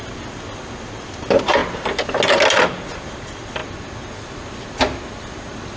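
Clicks and clattering knocks of parts or tools being handled in a car workshop, in two short flurries about a second and a half and two and a half seconds in, with one more click near the end, over a steady low hum.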